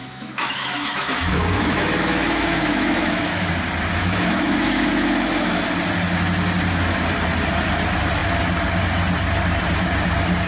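Freshly built LS 403 V8 (a 6.6-litre stroker) in a Chevrolet Trailblazer SS, started for the first time. The starter cranks briefly about half a second in, and the engine catches about a second later. Its revs rise and fall for a few seconds, then it settles into a loud, steady idle.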